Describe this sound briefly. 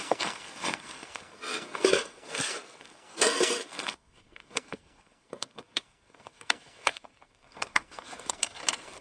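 Gear being packed into a plastic pulk sled: nylon bags rustling and crinkling, with many sharp clicks and knocks of plastic and hooks as a cargo net is stretched over the load.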